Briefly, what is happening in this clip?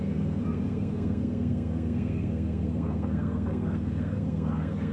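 Tour boat's motor speeding up as the boat pulls away, its hum rising in pitch.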